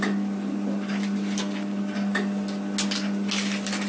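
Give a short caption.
FR-770 continuous band sealer running with a steady electric-motor hum as its sealing belts and conveyor turn, overlaid by irregular clicks and crinkles of plastic pouches being handled and fed onto the conveyor.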